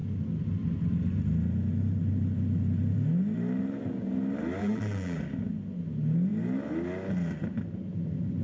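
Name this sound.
car engine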